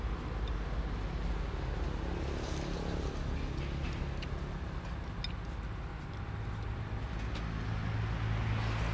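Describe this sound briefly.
Road traffic on the street beside the stall.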